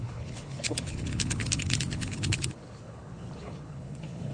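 Rapid crackling and popping, about ten ticks a second over a low rumble, from a cast iron skillet of sauce cooking over a wood-burning firebox. It cuts off sharply about two-thirds of the way through and gives way to a quieter stretch as a knife slices a steak on a wooden board.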